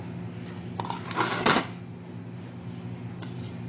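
Chopped tomato pieces being scraped by hand off an enamel plate, with a short clatter of dish handling about one and a half seconds in, over a steady low hum.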